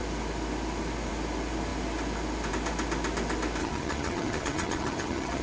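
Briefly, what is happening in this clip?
Steady background hum and hiss.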